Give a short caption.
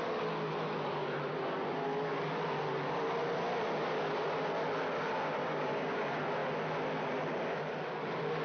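Dirt modified race cars running laps on a dirt oval: a loud, continuous din of several race engines that holds steady without breaks.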